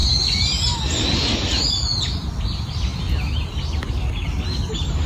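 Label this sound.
birds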